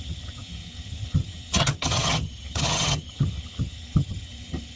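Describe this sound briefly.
Arc welder tacking a steel support bar in place.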